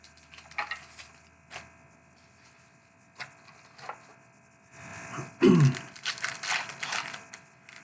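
Scattered clicks and rustling from handling trading cards and their packs, then a denser burst of crinkling and crackling from about five and a half seconds in. That burst opens with a brief low sound that drops in pitch and is the loudest thing heard.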